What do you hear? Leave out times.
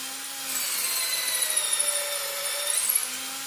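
Electric drill with a 4.2 mm bit drilling holes for a stove door's mounting nails. Its whine sags in pitch as the bit bites and picks up again.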